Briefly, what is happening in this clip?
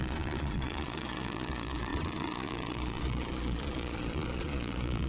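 Mahindra Arjun Novo 605 tractor's diesel engine running steadily under load as the tractor crawls in creeper gear pulling an onion planter.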